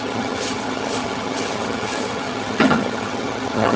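Objects handled on a kitchen counter: a single sharp knock about three seconds in and a softer clatter near the end, over a steady background hum.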